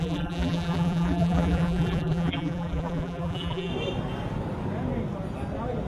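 Busy market-street ambience: a crowd chattering over passing motorbike and traffic noise, with a few short high-pitched beeps from a horn or bell, clearest about four seconds in.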